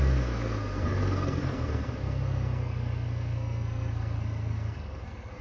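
A 2017 Camaro's turbocharged 2.0-litre four-cylinder, breathing through a 3-inch Borla cat-back exhaust and Injen cold-air intake, drops from a rev back to a steady idle. The engine cuts out about five seconds in.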